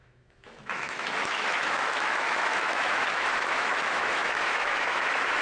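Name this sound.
audience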